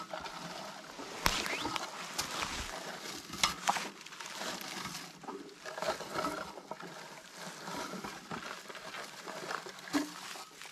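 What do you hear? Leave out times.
Irregular rustling and light clicks close to the microphone, from hands and clothing moving through low shrubs while picking wild blueberries.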